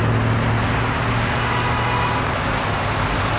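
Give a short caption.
Cars, SUVs and pickups driving around a roundabout at low speed, engines running and tyres on asphalt.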